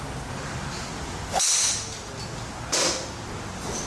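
Two sharp golf-driver strikes on a ball, about a second and a half apart. The first has a short, high metallic ring.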